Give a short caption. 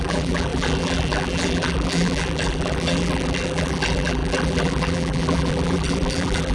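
Irregular metallic clicks and knocks of hand work on intercooler pipe and hose fittings at the front of a tractor.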